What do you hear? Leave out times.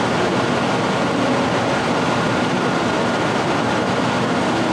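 JR West 700 series Rail Star shinkansen slowing to a stop at a platform.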